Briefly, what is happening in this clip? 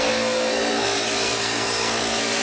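Texture hopper gun spraying thinned texture mud onto a ceiling, a steady hiss of compressed air over the constant hum of the air compressor's motor.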